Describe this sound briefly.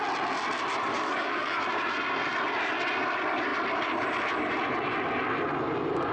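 F/A-18 Hornet fighter jet flying overhead: loud, steady jet-engine noise whose pitch slowly sweeps down and back up as the aircraft moves across the sky.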